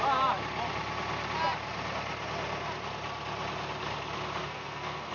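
Heavy diesel machinery engine running steadily at idle throughout, with a few short shouts from the work crew.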